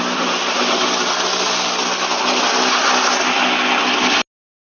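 Ford Sierra RS Cosworth's turbocharged 2.0-litre Cosworth YB four-cylinder running at a steady idle, close by and loud. It cuts off suddenly near the end.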